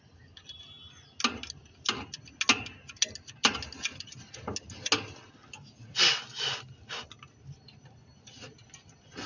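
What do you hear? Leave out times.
Irregular metallic clicks, taps and rattles of hand tools and wire terminals being worked on an air-conditioner compressor's terminal post, with a few louder scuffing rustles.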